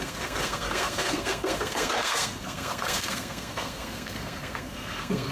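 Rustling and crackling of a large rolled art print on cotton paper as it is unrolled and flattened by hand, the stiff sheet crinkling in uneven bursts, loudest about one and a half seconds in.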